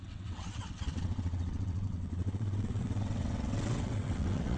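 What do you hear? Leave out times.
Honda Rancher ATV's single-cylinder engine pulling away from a stop and running steadily at riding speed along a dirt trail.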